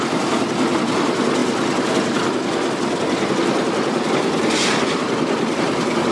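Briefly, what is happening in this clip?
Engine-driven drum concrete mixer running steadily.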